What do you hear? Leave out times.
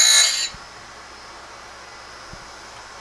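Harig surface grinder's abrasive wheel grinding a chamfer on the edge of a thin metal piece pushed through a chamfering block.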